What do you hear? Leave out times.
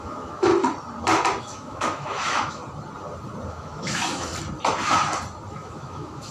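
Wet string mop swishing and slapping across a tiled floor, in about ten irregular strokes.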